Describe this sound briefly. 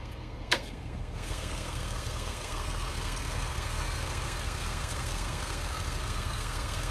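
A 1971 Ford 200 inline-six with a Weber 38/38 carburettor and a Clifford six-into-one header, idling steadily.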